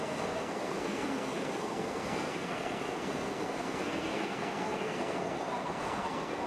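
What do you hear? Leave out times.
NYC Subway 1 train of R62A cars pulling into the station, its wheels squealing in high steady tones on the curved track over a heavy rumble of running noise, with some clicking of wheels over rail joints.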